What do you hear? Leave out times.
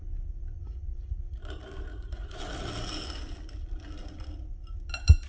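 Marbles clattering and clinking.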